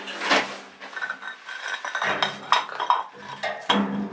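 Clinks and knocks of hard objects being handled, several sharp strikes, from a small metal stove being shifted and propped up on stones.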